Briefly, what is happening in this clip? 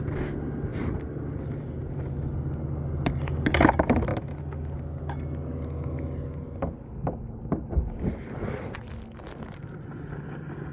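Steady drone of a motorboat engine running out on the water.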